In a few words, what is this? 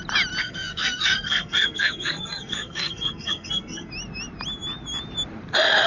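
dog eating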